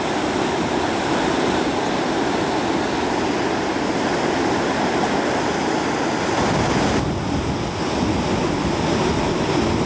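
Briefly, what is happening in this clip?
Ocean surf breaking and washing in a large swell: a steady wash of noise, with wind on the microphone.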